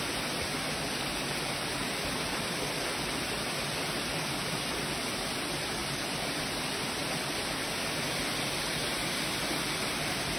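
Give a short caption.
Steady rush of water from small cascades pouring over rocks into a stream pool.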